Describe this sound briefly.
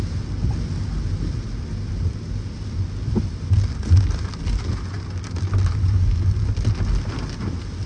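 Heavy rain on a car driving through it: a loud, uneven low rumble with a fainter hiss of rain and wet road above it.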